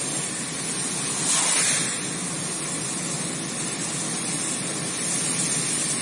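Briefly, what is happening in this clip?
Steady road noise inside a moving car: engine and tyres running evenly.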